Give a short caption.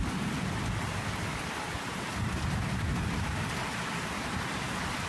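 Steady rain hissing down, with low rolls of thunder rumbling through it.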